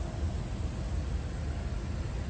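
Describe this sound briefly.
Steady roar of jet aircraft and ramp equipment on an airport apron, heaviest in the low range.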